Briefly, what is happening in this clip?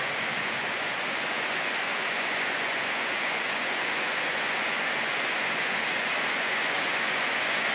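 Heavy rain pouring down steadily, an even hiss without breaks.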